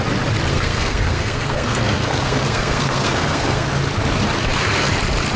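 Small waves lapping and washing against shoreline rocks over a steady low rumble, with a brighter splash of water about four and a half seconds in.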